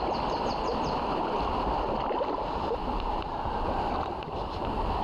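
Canoe paddles stroking through river water, with the current rushing and splashing along a rigid canoe's hull and a few faint clicks.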